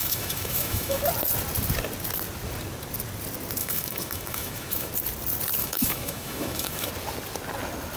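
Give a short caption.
Weed grass being pulled and hoed out of dry soil: a hoe scraping and striking the ground, with dry grass and roots crackling and tearing.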